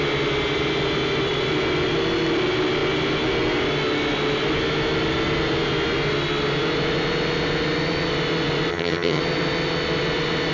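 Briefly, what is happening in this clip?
Kyosho Quattrox Eye toy quadcopter's motors and propellers buzzing loudly, picked up by its own onboard camera. The whine is steady but its pitch wavers up and down as the drone holds and shifts its position in flight.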